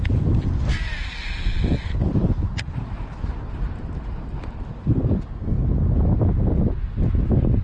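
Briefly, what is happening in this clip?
Wind buffeting the microphone, a steady low rumble.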